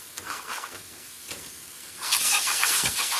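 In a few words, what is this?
blow dryer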